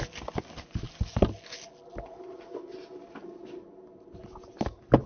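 Cellophane shrink wrap crackling and tearing as it is stripped off a sealed trading-card box, then the cardboard box being handled, with light taps and a couple of sharper knocks a little after four and a half seconds in.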